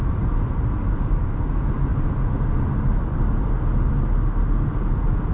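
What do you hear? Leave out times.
Steady low rumble of a 2022 Hyundai Tucson SEL AWD being driven: even road and tyre noise with wind, no changes or sudden sounds.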